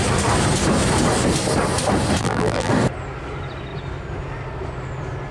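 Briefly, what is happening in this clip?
GWR Manor class 4-6-0 steam locomotive approaching and passing close.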